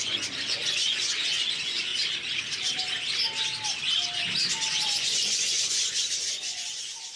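A dense chorus of many birds chirping and twittering, with a few short, lower whistled notes from about two and a half seconds in. The chorus fades out near the end.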